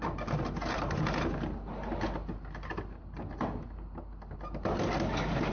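Irregular plastic clicks and knocks, with a denser run about four and a half seconds in, as a small flat-blade screwdriver presses into and pries at the snap latches of an Epson XP-342 printer's plastic side panel.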